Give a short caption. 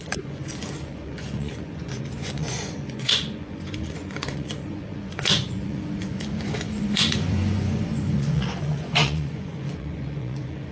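Sharp plastic clicks and small taps from the mode change knob on the gear housing of a Makita DHR243 cordless rotary hammer as it is fitted and turned by hand.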